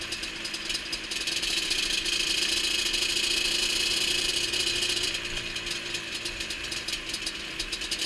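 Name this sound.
ATV engine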